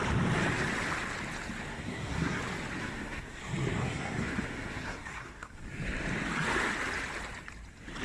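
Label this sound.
sea waves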